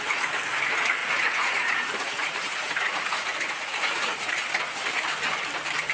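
Hailstones falling and hitting the ground and nearby surfaces: a dense, steady patter of countless small hits.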